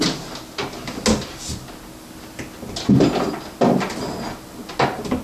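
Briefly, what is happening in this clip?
Handling noise of cables and plugs being worked behind a TV: a handful of short knocks, clicks and rattles.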